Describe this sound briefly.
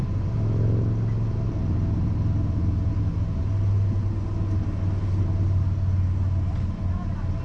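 Car engine idling while stopped, heard from inside the car, with a steady whine over the low engine hum.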